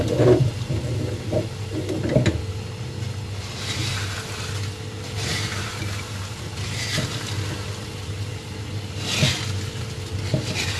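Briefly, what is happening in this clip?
Wooden spatula stirring sugar-coated peanuts in a metal pan.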